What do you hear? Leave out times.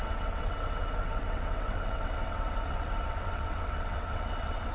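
Freightliner Class 66 diesel locomotive's two-stroke V12 engine running with a loaded stone train: a steady low drone under a steady high whine.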